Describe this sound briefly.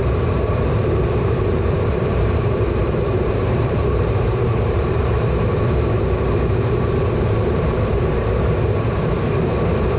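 Steady in-cockpit noise of an A-10 Thunderbolt II in flight: its twin General Electric TF34 turbofan engines and the rush of air, heard as a loud, even drone with a constant hum.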